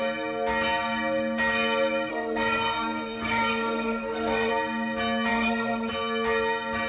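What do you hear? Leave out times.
Church bells ringing.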